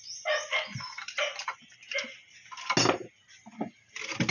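Metal hand tools clinking and knocking against the cylinder head of a Toyota 1C diesel engine under overhaul, in scattered short clinks with a sharper strike about three seconds in and busier clatter near the end.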